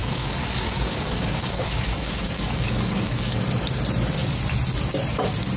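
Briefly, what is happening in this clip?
Chopped garlic and red onion sizzling and crackling steadily in hot oil in a pan, with a few sharp knocks of the spatula against the pan.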